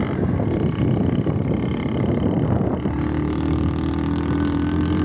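Motorcycle engine running as the bike is ridden along a road, mixed with wind rushing over the phone's microphone. About three seconds in, the sound changes to a steadier engine hum.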